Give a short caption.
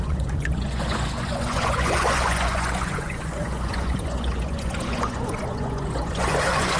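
Splashing, washing water over a steady low rumble.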